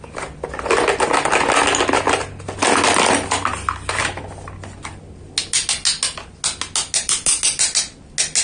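Plastic toy food and utensils being handled, with two spells of dense rustling and clattering, then a fast run of light sharp taps, several a second, from a plastic toy knife tapping against a toy tomato and a toy cutting board.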